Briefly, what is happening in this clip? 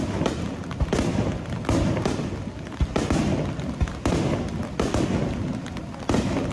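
Aerial firework shells from Kikuya Obata Fireworks launching and bursting in quick succession.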